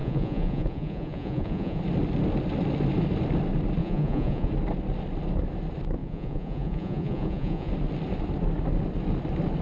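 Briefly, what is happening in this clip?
Steady wind rush on the microphone mixed with the rumble of a mountain bike riding at speed over an off-road track.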